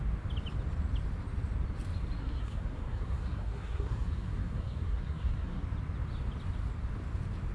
mettmann, friedhof lindenheide
friedhof, nachmittags, vogelstimmen, leichter wind, gespräche von grabbesuchern, im hintergrund strassenverkehr
A graveyard in the early afternoon, birds, a mellow wind, conversation of passing bye, surviving dependants. In the distance the sound of traffic
project:resonanzen - neanderland - soundmap nrw
project: social ambiences/ listen to the people - in & outdoor nearfield recordings
16 June 2008